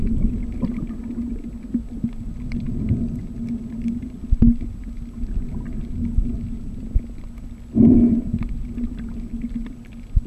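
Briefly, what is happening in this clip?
Underwater sound from a camera held below the surface while snorkeling.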